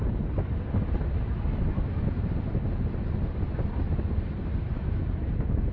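Loud, steady wind rumble buffeting the microphone of a camera held out of a moving train's door.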